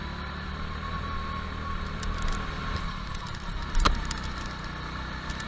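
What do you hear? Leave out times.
Go-kart engine running hard on an indoor circuit, heard from the kart itself, its pitch rising and falling as the driver accelerates and lifts through the corners. A few sharp knocks cut in.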